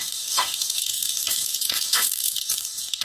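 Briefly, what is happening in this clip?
Small pieces of oak batten clicking and clacking as they are handled and set down on a wooden workbench.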